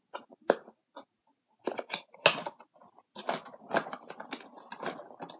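A small cardboard box with a fidget cube inside being opened by hand. There are a few scattered clicks and scrapes at first, then from about two seconds in a busy run of crinkling, scraping and small ticks as the packaging is pulled apart.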